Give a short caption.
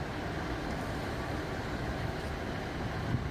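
Class 150 Sprinter diesel multiple unit standing at the platform with its engines idling, a steady low rumble.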